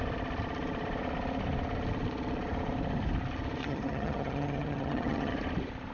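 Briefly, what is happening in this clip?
Suzuki 2.5 HP outboard motor on an inflatable raft running at a steady speed.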